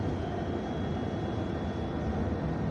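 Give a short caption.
Inside a UTTZ-6241 'Gorozhanin' trolleybus on the move: steady running noise from the electric drive and tyres.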